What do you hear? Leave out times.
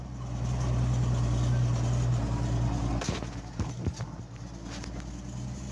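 Farm tractor's diesel engine running under load, heard from inside the cab while it pulls a loaded trailer.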